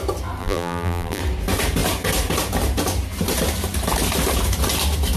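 Seasoned salmon fins shaken hard in a lidded aluminium pot, rattling and knocking against the metal in quick, irregular bursts over a steady low hum.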